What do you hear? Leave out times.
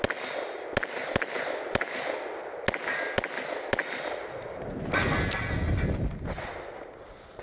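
Glock 34 9mm pistol fired in quick strings of sharp shots, each with a short echo, broken by brief pauses.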